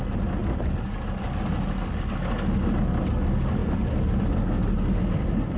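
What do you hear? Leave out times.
Small motorboat under way: its engine running steadily, with water rushing along the hull and wind on the microphone.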